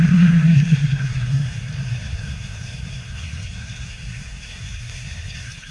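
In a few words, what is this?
skiing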